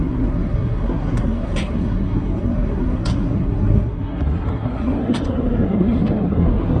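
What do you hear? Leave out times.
Heavy diesel engine idling steadily.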